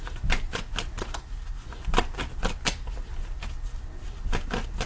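A deck of tarot cards being shuffled by hand: quick, crisp card snaps and flicks that come in bunches, with a faint low hum underneath.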